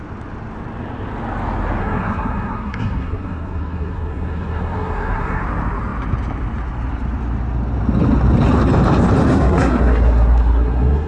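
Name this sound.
road traffic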